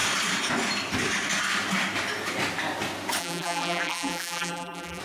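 A plastic mesh bag crinkling and rustling in short, irregular bursts as a live snake is pulled up out of it and writhes against it.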